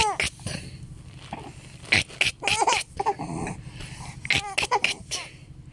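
Young baby cooing and squealing in a few short, high-pitched vocal bursts, with quick breathy huffs between them.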